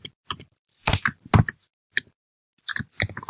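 Typing on a computer keyboard: separate keystrokes with a few louder clacks in the first half, then a quick run of keys near the end.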